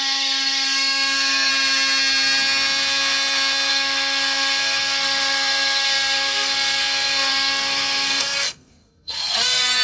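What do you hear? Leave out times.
DeWalt oscillating multi-tool running at a steady speed as its blade cuts through a strip of uPVC plastic trim.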